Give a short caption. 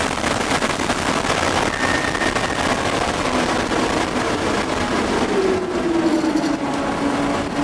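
Cabin sound of a 1979 Porsche 930 Turbo at track speed: its turbocharged air-cooled flat-six running under heavy road and wind noise.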